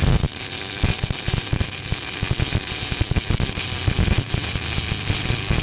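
MIG welding arc from a Tenya New 288 multi-process welder laying a straight bead: a loud, steady crackling sizzle with spatter.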